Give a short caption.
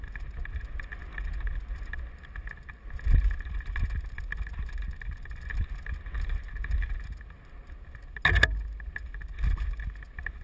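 Mountain bike riding over a rough dirt trail: steady wind on the helmet-camera microphone over the rumble and rattle of tyres and frame on the ground.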